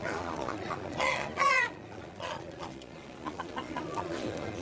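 Chickens clucking, with one loud call about a second in and shorter clucks after it.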